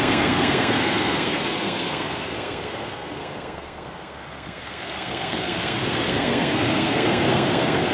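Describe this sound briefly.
Waves breaking on a pebble beach and washing back over the stones.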